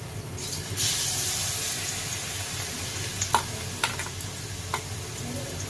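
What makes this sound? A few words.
deep frying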